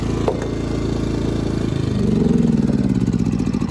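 Small portable gasoline generator engine running close by with a fast, even pulse; about two seconds in it speeds up and gets louder, then slowly eases back.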